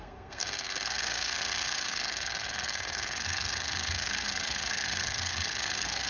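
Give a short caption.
Power ratchet running, its socket spinning a nut off the starter's wiring terminal. A couple of short clicks come first.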